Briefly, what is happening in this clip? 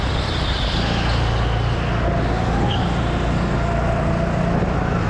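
Go-kart driven hard around an indoor track: a constant rumble of running gear and tyres under a high whine that dips as the kart slows through the corners and climbs again on the straights.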